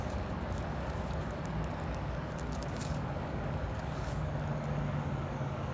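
Steady low outdoor rumble with faint rustles and crackles of dry leaf litter as morel mushrooms are picked by hand. A low steady hum rises out of the rumble for a couple of seconds near the end.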